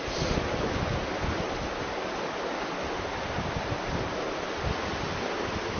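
Steady rushing noise of flowing river water, mixed with wind buffeting the microphone, with a short sharper hiss about half a second in.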